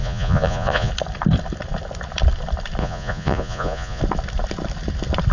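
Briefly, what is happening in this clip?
Underwater ambience: a low rumbling water noise with irregular sharp clicks and knocks scattered throughout.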